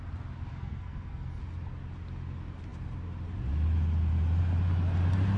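A pickup truck's engine running close by, turning louder about three and a half seconds in as the truck pulls through the intersection.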